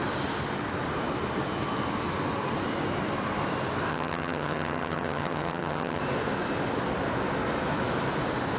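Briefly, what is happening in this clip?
Steady airport apron noise: an even rumble of jet and ground-equipment machinery with a constant thin high whine over it.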